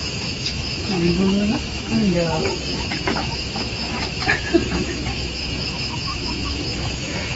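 A steady, high-pitched chorus of night insects chirping, with faint low voices early on and a few small clicks.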